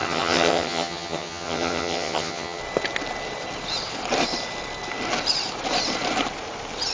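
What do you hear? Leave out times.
Irregular knocks, scrapes and crunches of a radio-controlled rock crawler's tyres and chassis working over rock.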